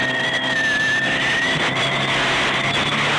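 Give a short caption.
Motorboat running at speed across open water: a steady engine drone under loud rushing wind and water noise.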